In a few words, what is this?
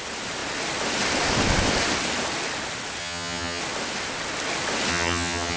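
sea waves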